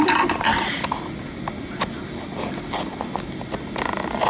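Small cardboard toy box handled in the hands: light rustling and scattered small taps and clicks, busiest in the first second and again near the end.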